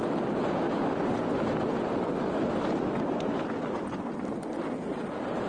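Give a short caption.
Mountain bike rolling down a loose slate-gravel trail: a steady rush of tyre noise over stones and the bike rattling, mixed with wind on the microphone.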